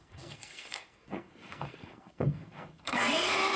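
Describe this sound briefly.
A few light knocks and clicks of handling.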